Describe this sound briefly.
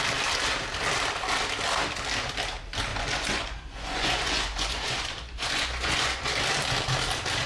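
Plastic food packet crinkling and rustling in short, irregular bursts as chopped chili is shaken out of it into a saucepan.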